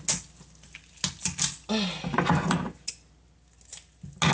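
Kitchen scissors snipping through the bones of a raw whole chicken: a series of sharp snips and crunches, the loudest near the end.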